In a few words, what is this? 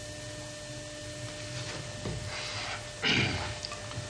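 breath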